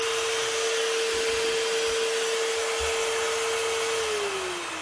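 Rotabroach Element 50 magnetic drill's motor running free at full speed with a steady whine and rushing fan hiss, then switched off about four seconds in and winding down with a falling whine. It is a test run showing the motor now starts after the wiring fault was repaired.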